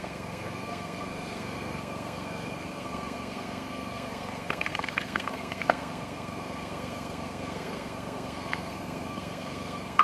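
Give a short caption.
A small engine running steadily with an even hum.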